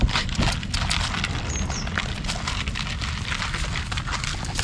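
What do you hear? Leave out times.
Dogs eating dry kibble from plastic bowls: irregular crunching and clicking as they chew and their muzzles knock the bowls.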